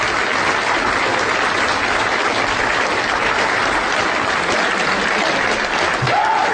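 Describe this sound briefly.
An audience applauding, a steady dense clapping.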